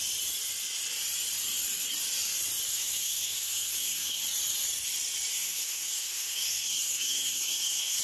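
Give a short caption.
H2O Mop X5 handheld steam cleaner jetting steam through its nozzle: a steady, high hiss that does not let up.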